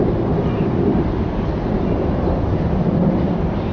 Bitan Rd., Xindian Dist., New Taipei City - Thunder sound
The other side came the sound of construction, Thunder sound, birds
Zoom H2n MS+ XY
Xindian District, New Taipei City, Taiwan, 28 July 2015